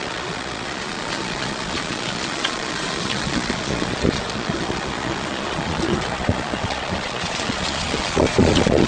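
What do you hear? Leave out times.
Night-time city square ambience: a steady hum of traffic and distant people.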